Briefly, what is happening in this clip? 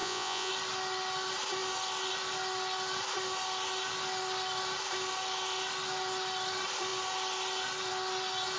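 A CNC router's trim-router spindle runs steadily with a high whine while an upcut bit carves concentric circular grooves into plywood, tearing up the surface veneer into ragged chips.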